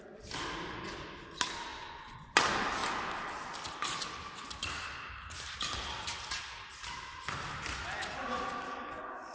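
Badminton rally: sharp cracks of rackets striking a shuttlecock, the loudest about two and a half seconds in, with thuds of players' footfalls on the court and voices in the hall.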